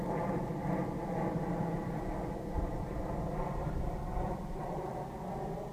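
Electric motor and propeller of an FPV flying wing running steadily under power, a constant buzzing drone of even tones over a low rumble, heard through the aircraft's onboard microphone.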